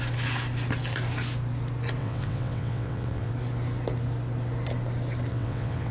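Sticker sheets and paper being handled: planner stickers peeled off their backing and pressed onto a planner page, giving a few light ticks and rustles over a steady low hum.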